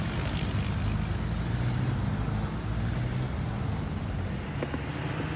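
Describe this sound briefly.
Vehicle engine noise: a steady low engine rumble.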